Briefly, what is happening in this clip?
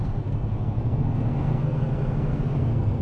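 Yamaha MT-25's 250 cc parallel-twin engine running while riding, its pitch falling and rising again and again as the throttle is rolled off and opened through the bends.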